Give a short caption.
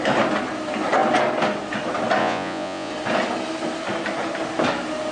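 Komatsu PC160LC excavator backfilling over a pipe.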